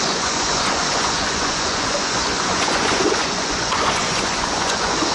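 Creek water running over rocks: a steady rushing, with a couple of faint ticks in the second half.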